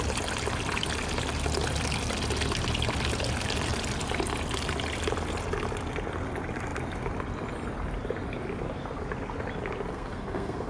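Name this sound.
trickling water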